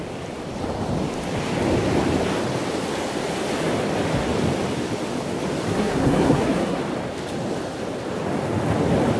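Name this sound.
ocean waves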